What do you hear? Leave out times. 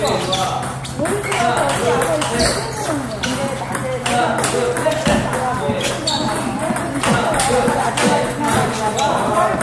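Table tennis rally: a ball clicking off rubber-faced paddles and the table in a run of sharp, irregularly spaced clicks during forehand drive practice. Indistinct voices carry on underneath in the hall.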